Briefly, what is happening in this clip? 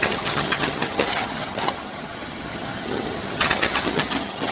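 Cup filling and sealing machine running.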